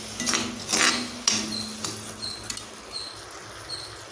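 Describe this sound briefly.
Metal spatula scraping and stirring thick beetroot halwa around a heavy cast-iron kadai, in irregular strokes. The halwa has cooked down to near its final consistency and ghee is being stirred in a little at a time.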